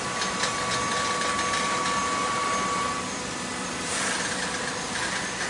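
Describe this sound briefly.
Hydraulic horizontal auto-tie baler running with a steady mechanical hum and whine.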